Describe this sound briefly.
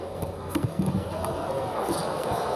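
Table tennis ball clicking off bats and table in a rally, one player defending from well back from the table.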